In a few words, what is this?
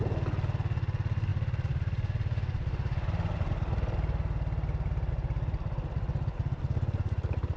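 motorcycle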